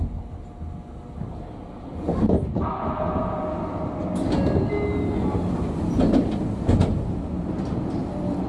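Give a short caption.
Tokyu 9000 series electric train running, heard from the driver's cab.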